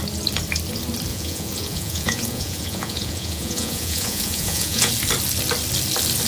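Sliced onion sizzling in hot cooking oil in a nonstick wok, with scattered small crackles. The sizzle grows louder about three and a half seconds in as a spatula stirs the onion around the pan.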